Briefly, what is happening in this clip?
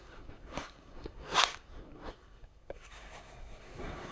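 Close-miked crunching and chewing of shaved ice, with many sharp, irregular crunches as packed chunks and spoonfuls are bitten and chewed.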